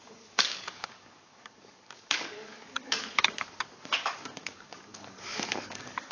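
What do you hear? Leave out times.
Sharp, irregular clicks of table tennis balls being hit and bouncing, with voices talking.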